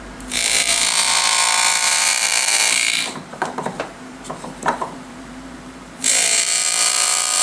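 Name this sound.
pneumatic graver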